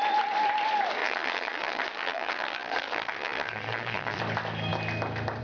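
Audience applauding at the end of a belly dance performance, with a held high whoop that falls away in the first second. A steady low hum comes in a little past the middle.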